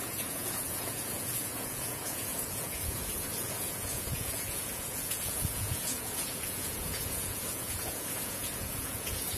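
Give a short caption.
Steady rain falling on garden foliage and puddled ground, a continuous even hiss. A few brief low rumbles come through now and then.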